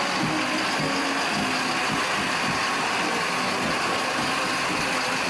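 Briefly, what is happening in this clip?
Mercedes-Benz fire engine's diesel engine running as the truck drives slowly past at close range.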